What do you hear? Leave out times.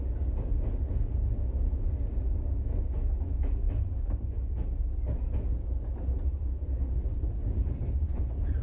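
Cabin sound of a JR 415 series 100 subseries electric multiple unit under way, with a steady low rumble and scattered clicks of wheels over rail joints.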